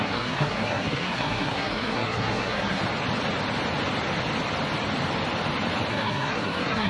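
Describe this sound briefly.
Steady rush of water from a rocky mountain stream cascading over boulders.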